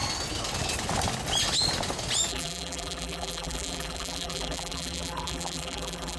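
Bicycle rolling along a paved path: steady rolling noise, a sharp knock at the start and another about a second in, and a few short high chirps or squeaks around two seconds in.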